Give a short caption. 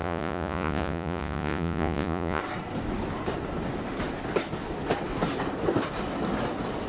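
Steam-hauled heritage passenger coaches running along the track, heard from on board: a steady rumble with the clickety-clack of the wheels over the rail joints.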